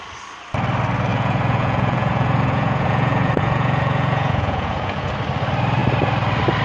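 Motorcycle engine running steadily while riding along a road, starting abruptly about a second in and holding an even drone throughout.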